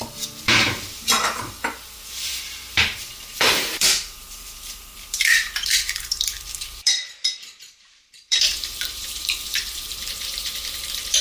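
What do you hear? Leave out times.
A run of short kitchen sounds: a metal spoon clinking and stirring in a ceramic bowl of batter, food sizzling in a frying pan, and a microwave oven clicking, with one short beep.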